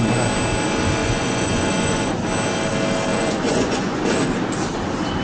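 A steady mechanical drone with a thin, high whine over it, easing off about three seconds in.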